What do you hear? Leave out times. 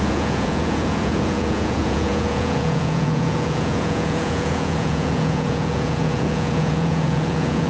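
Motorboat engine running steadily at speed while towing, with the rush of the churning wake and wind buffeting the microphone.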